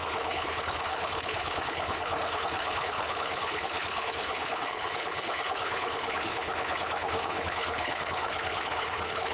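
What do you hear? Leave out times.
Hightex 72008CS extra-heavy-duty automatic sewing machine running steadily, its needle stitching a thick-thread seam around a clamped shoe sole. It makes a rapid, even clatter over a steady low motor hum.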